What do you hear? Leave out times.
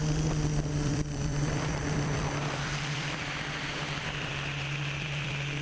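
Electric motor and propellers of an FPV quadcopter running in flight, recorded by its onboard camera: a steady hum with a little pitch movement, mixed with wind rushing over the microphone.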